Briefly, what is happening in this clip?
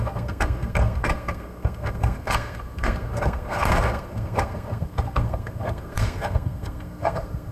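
Irregular clicks, knocks and clatter of plastic and metal parts as the flip door on a Pioneer PD-DM802 magazine CD changer's mechanism is worked by hand, with a few louder knocks among them.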